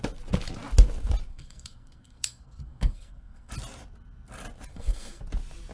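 Utility knife slicing the packing tape on a cardboard case in a series of short scrapes, with a few dull thumps as the box is handled.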